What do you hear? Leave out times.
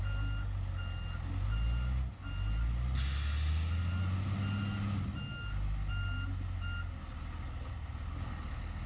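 Heavy diesel truck engine revving up and down repeatedly, with its backup alarm beeping steadily.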